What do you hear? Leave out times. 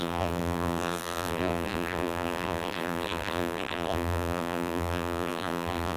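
A person eating close to the microphone: chewing and biting food, with many small, irregular mouth clicks and smacks.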